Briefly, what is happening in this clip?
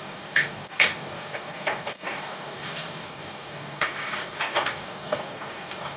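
Small screws and a hex key clicking and ticking against the telescope mount head as a tripod adapter is screwed on. The sharp clicks come at irregular moments.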